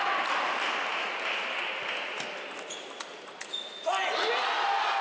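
Table tennis ball clicking off bats and table in a quick rally, over a wash of hall noise that swells at the start and slowly fades.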